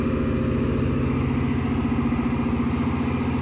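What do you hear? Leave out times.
Giant mining haul truck's diesel engine running steadily as the truck drives by, a deep, even engine hum.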